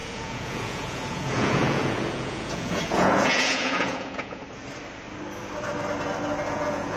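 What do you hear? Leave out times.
Automatic multihead weighing machine running with garlic cloves.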